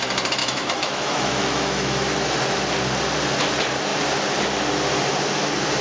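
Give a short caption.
Hydraulic breaker of a B800 demolition robot hammering rapidly and continuously against the refractory brick lining of a furnace, with the machine's hydraulics running underneath.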